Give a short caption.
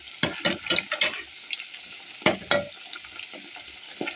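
Meatballs deep-frying in hot oil with a steady sizzle, while a slotted metal spoon turns them, clinking and scraping against the aluminium pot in irregular sharp clicks.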